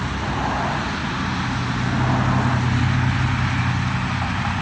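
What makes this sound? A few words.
vehicle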